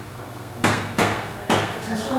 Constitució, La Bordeta, Barcelona, Barcelona, Spain - Study group in Constitució 19 library
I think this is a collectively organised library. Above us on a mezzanine were some kids that seemed to be meeting to do homework.
recorded on a Zoom H4n.